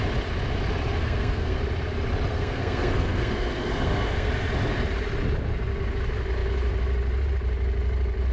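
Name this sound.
motorcycle engine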